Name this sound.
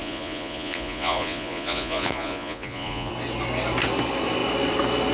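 television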